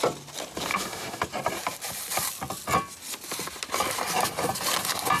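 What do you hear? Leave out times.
Sharp metal clinks and knocks of aluminium moka pot parts being handled.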